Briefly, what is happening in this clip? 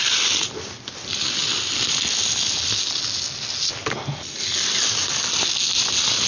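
Thin membrane being peeled and torn away from raw lamb: three drawn-out tearing strokes, faint, with a few sharp clicks between them.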